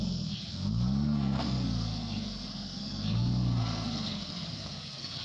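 Off-road 4x4's engine revving in three surges, the longest and loudest about half a second in, while the vehicle strains, heeled over in a deep muddy rut.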